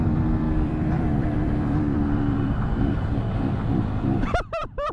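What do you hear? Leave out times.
Kawasaki GTO 125 two-stroke motorcycle engine running at speed, around 90 km/h, with a steady engine note that shifts slightly in pitch and a rush of wind noise.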